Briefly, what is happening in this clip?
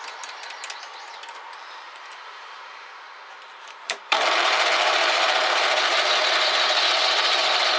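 A few faint clicks.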